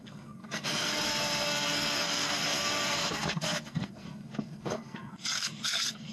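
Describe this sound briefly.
Cordless drill boring holes through a steel bracket.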